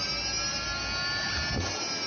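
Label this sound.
vacuum cleaner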